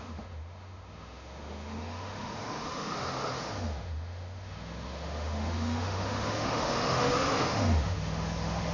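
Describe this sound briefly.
Chevrolet Silverado pickup's engine revving hard through a burnout with the rear tyre spinning on concrete: the revs climb and drop several times.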